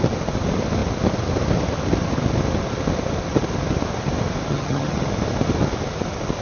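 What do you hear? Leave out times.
Triumph Tiger 800 XCx motorcycle riding along an unpaved road: a steady rush of wind on the microphone over engine and tyre rumble.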